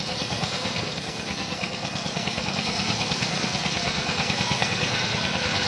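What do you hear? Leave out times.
Homemade table-mounted circular saw running with a steady pulsing mechanical drone.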